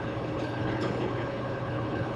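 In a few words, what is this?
boots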